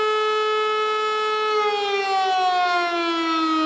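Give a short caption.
Helin L141 rotary civil-defence siren, built 1942, holding a steady high tone.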